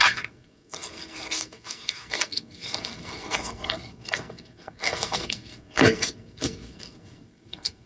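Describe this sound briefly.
Paper banknotes being handled and sorted: quiet, scattered rustles, flicks and crisp snaps of bills as they are fanned through and slid into a clear plastic cash-binder sleeve, with a few sharper snaps standing out.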